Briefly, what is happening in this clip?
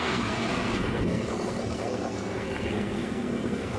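Radio-controlled model aircraft engine buzzing overhead.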